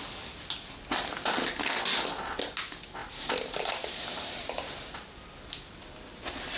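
A hairbrush dragged through mousse-coated curly wig hair, making a run of short, irregular brushing strokes that are thickest in the first half and fainter and sparser later.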